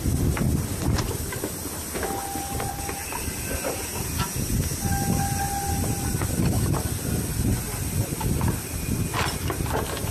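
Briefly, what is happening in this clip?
Scattered metallic clicks and clanks of hand tools and steel brake parts as shoes and return springs are worked into place on a semi-trailer drum brake.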